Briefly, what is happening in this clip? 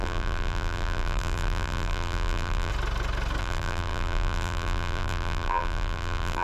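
Wheeled loader's diesel engine running steadily at a low idle while the machine works with its forks.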